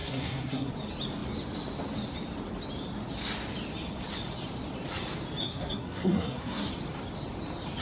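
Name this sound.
bird splashing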